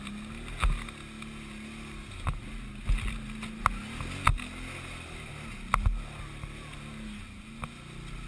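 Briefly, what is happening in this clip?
Can-Am Outlander 500 XT ATV engine working hard uphill, its pitch rising and falling with the throttle.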